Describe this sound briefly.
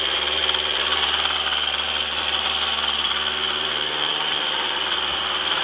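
Rebuilt Mazdaspeed Protege 2.0-litre turbocharged four-cylinder engine running in the engine bay, its speed shifting a few times.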